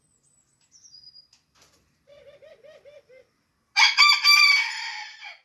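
Booted bantam rooster crowing once: a short, high crow of under two seconds, about three and a half seconds in. Before it comes a run of about seven quick, low clucks.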